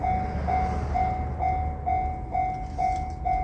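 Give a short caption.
Japanese railroad crossing alarm ringing its repeated 'kan-kan' tone at a steady, even pace while the barriers are down, warning of an approaching train.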